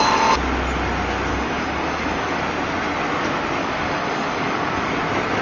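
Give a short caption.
Heat shrink film packing machine running with a steady whirring machine noise.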